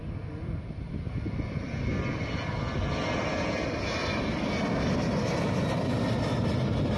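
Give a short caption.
Airliner engines at takeoff power.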